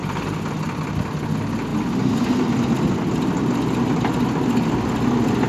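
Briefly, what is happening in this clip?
JCB 3DX backhoe loader's diesel engine running and revving up and down in several swells as the machine works.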